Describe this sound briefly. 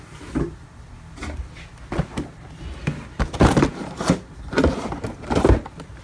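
Cardboard blaster boxes of trading cards being handled and set into a display box on a table: irregular taps, knocks and scrapes in clusters.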